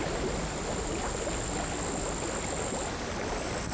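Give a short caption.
Crickets singing.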